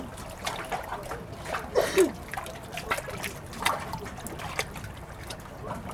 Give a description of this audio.
In a strong wind, there's waves on the lake. We are in the yacht club, near small boats called dinghies. Two children wait to board.